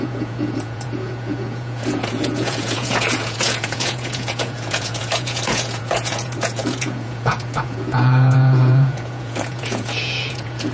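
Crinkling and crackling of a plastic-wrapped diamond painting kit being handled, dense for several seconds, with a brief steady hum from a man's voice about eight seconds in.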